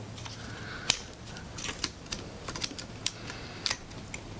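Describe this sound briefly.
Scattered sharp clicks and taps of hard plastic as the cover is pried and squeezed off a GM PCM wiring-harness connector, its small locking tabs being released.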